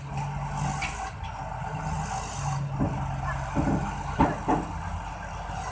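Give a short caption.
Crawler bulldozer's diesel engine running as it drives up onto a lowboy trailer.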